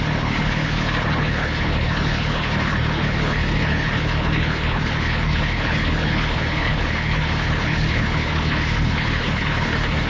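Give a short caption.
Kubota B7200 compact tractor's three-cylinder diesel engine running steadily at a constant speed.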